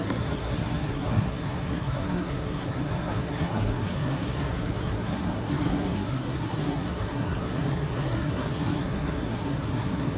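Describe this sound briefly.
Seat Ibiza's 1.0-litre naturally aspirated three-cylinder engine held near 6,000 rpm in fifth gear at around 180–200 km/h, heard inside the cabin over a steady wash of wind and tyre noise.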